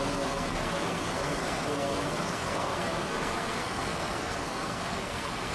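Car engine idling steadily.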